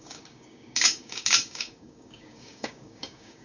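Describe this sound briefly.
Plastic portion scoop and spatula handling muffin batter: a handful of short clicks and scrapes as batter is scooped from a plastic bowl, levelled and released into a silicone muffin form.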